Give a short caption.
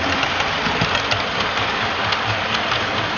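Model train running along the track: a steady running noise with many irregular clicks from the wheels on the rails, easing slightly as it moves away.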